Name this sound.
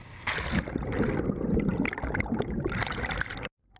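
water splashing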